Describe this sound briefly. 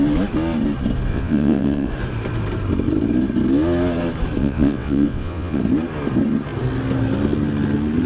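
Off-road dirt bike engine revving up and down over and over as the throttle is worked.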